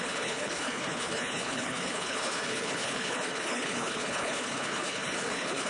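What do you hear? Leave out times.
Compact combined rice mill running.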